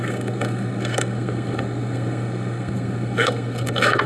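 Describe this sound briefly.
Metal clicks and light scraping of an SKS rifle's recoil spring and bolt carrier being taken out of the receiver.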